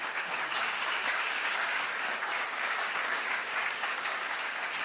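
Audience applauding: a dense, steady clapping at the close of a stage performance.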